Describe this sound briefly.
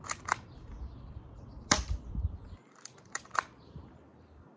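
Glock 17 replica BB pistol firing.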